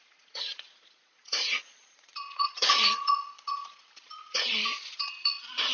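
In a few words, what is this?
sheep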